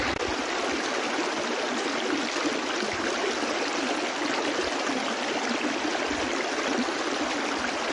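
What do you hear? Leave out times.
Small brook flowing: a steady, unbroken rush and babble of water.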